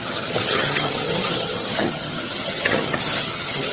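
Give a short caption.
Steady sizzle of food frying in a pan on the stove, with light stirring clicks.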